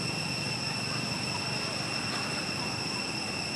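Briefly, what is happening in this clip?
Steady high-pitched insect drone, one unwavering tone with its overtones, over a low background rumble.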